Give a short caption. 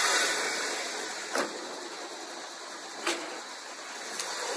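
A series of sharp clicks as the trailer's ratchet strap is worked.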